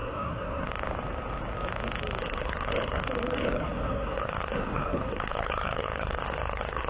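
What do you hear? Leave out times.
Ultrasonic leak detector probing an evaporator coil.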